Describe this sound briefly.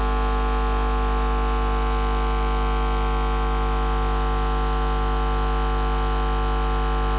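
Steady electrical mains hum with many buzzy overtones.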